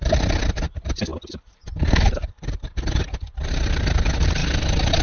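Hacksaw cutting a steel tube, the blade run through the tube's bore to free it from a casting held in a vise. The blade rasps in back-and-forth strokes with a few brief pauses, then runs steadily over the last couple of seconds.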